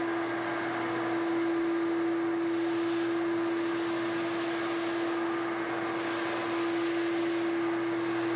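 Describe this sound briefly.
ProTeam ProGuard 20 wet/dry vacuum running steadily, a single pitched motor hum over rushing air, as its front-mount squeegee sucks stripping water off a vinyl tile floor.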